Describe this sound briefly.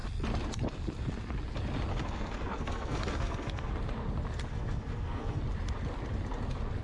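Mountain bike riding down a dirt trail: wind buffeting the microphone over the rumble of tyres on dirt, with scattered sharp clicks and rattles from the bike over bumps.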